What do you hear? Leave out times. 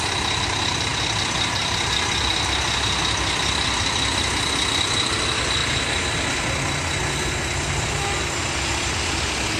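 Fire truck sirens sound over the steady running of truck engines.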